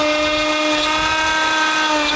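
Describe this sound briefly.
Fox Alien trim router on a Masuter 3S desktop CNC, spinning a quarter-inch end mill as it mills a pocket in white oak. It gives a steady high whine.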